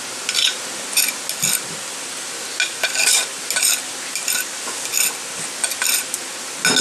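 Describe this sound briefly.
Metal spoon and fork clinking and scraping against a ceramic plate of rice, in short scattered strikes.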